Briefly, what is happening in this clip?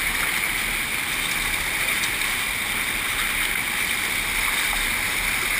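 River rapids rushing steadily around a whitewater kayak running through them, with a couple of sharp clicks along the way.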